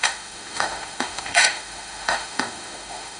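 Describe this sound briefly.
About six sharp plastic clicks and knocks from handling a small portable MP3 player/speaker while a USB pin is plugged into it and its controls are worked.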